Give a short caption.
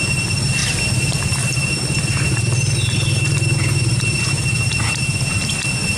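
Insects droning steadily on one high pitch over a low steady hum, with scattered small clicks and rustles.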